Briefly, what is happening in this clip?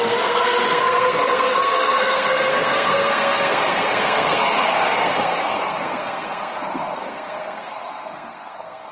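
Odakyu electric commuter train passing at speed: its inverter motor drive whines in several tones that climb together in pitch as it accelerates, over the rush of wheels on rail.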